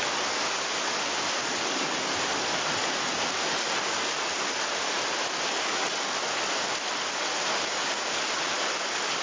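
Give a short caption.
Heavy thunderstorm downpour.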